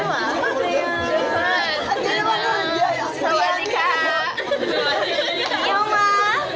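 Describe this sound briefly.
Several young women's voices chattering and calling out over each other.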